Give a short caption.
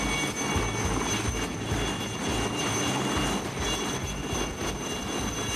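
Several Aérospatiale Alouette III helicopters hovering and taxiing close by, their turboshaft engines giving a steady high whine over the rush and low beat of the rotors.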